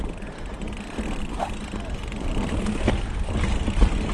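Mountain bike rolling along a trail: steady tyre and drivetrain rumble, with two sharp knocks from the bike about three and four seconds in.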